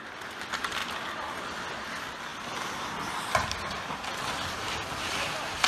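Ice hockey play: skates scraping across the ice as a steady hiss, with sharp cracks of sticks and puck, the loudest about three and a half seconds in and again about five and a half seconds in.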